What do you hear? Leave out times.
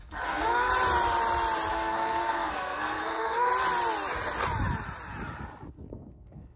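Homelite 14-inch 9-amp electric chainsaw cutting a fallen locust limb, its motor whine rising and dipping in pitch as the chain bites into the wood.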